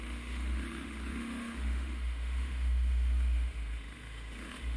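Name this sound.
dirt bike engine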